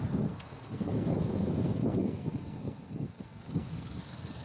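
Cars driving past at close range, their engines and tyres making an uneven noise that swells as the nearest car goes by.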